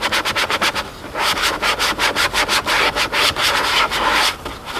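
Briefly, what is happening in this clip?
Stiff-bristled detail brush scrubbing foamy engine cleaner over a plastic engine cover in quick back-and-forth strokes, with short pauses.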